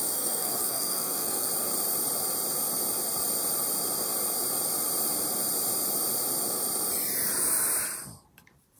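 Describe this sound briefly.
A small handheld gas torch hisses steadily while its flame heats a silver jump ring and solder to join them.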